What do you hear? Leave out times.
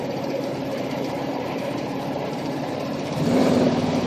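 383 cubic-inch V8 running through chrome headers and dual exhaust while the car is driven.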